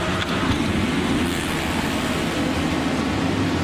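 A full field of 450-class supercross motorcycles revving hard and accelerating away together from the starting gate, a dense, loud mass of engine noise that climbs in pitch as the bikes launch.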